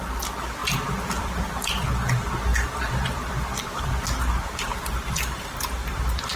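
Close-up wet chewing and lip-smacking while eating soft banana: a string of sharp, irregular mouth clicks.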